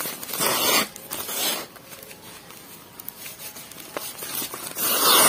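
Woollen yarn and a needle being drawn through a woven polypropylene plastic sack, a scratchy zip-like rustle with each pull. Three main pulls, the loudest near the end.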